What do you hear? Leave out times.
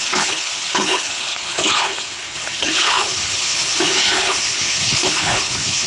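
Chicken pieces frying in oil on a large tawa with a steady sizzle.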